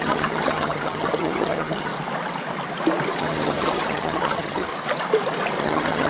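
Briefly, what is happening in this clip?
Steady rush and gurgle of a river in spate, flowing hard around the wading angler.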